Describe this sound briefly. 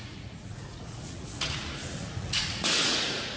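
Kendo bout.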